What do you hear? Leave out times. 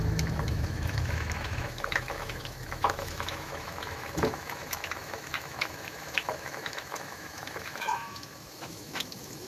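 Leftover-rice vadas deep-frying in hot oil: a steady bubbling sizzle, dotted with frequent sharp pops and crackles.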